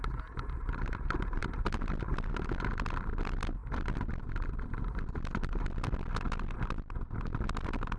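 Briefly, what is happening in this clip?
Riding a mountain bike over a bumpy forest dirt trail, heard from a camera mounted on the bike or rider: steady wind rumble on the microphone and tyres running on dirt, with frequent knocks and rattles as the bike hits bumps.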